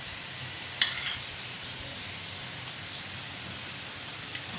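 Oil sizzling steadily under a stuffed potato paratha frying on a hot non-stick pan, with one sharp click about a second in.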